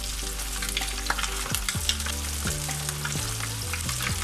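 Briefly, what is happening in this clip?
Flour-coated chicken pieces frying in a pan of hot sunflower oil, lowered in one after another: a steady sizzle with dense crackling pops.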